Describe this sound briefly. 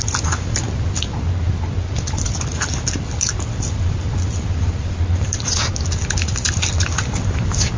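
A small dog chewing soft sweet-potato cake taken from a person's hand: faint chewing with many small clicks coming in irregular clusters.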